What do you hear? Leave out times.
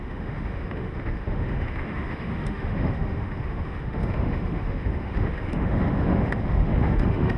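Wind rushing over the camera microphone as a Scott Scale 970 mountain bike rolls along a dirt road, with the tyres crunching on loose gravel and scattered small clicks and rattles from the bike.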